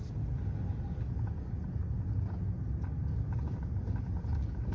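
A Mitsubishi eK Custom kei car running on the road, heard from inside the cabin: a steady low rumble of its 660 cc three-cylinder engine and tyres.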